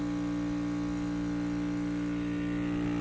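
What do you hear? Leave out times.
Craftsman air compressor running steadily, its electric motor and pump giving a loud, even hum with a strong steady tone.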